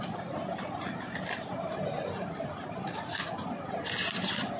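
A few short, scratchy handling sounds: an insect pin being worked into a styrofoam mounting board by gloved fingers. The sharpest comes a little past four seconds in.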